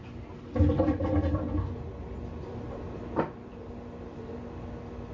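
Maytag Commercial Technology top-load washer spinning its basket in the diagnostic calibration cycle: a steady motor hum that swells for about a second near the start, with a single sharp knock a little past the middle.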